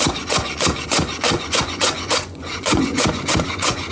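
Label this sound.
knife chopping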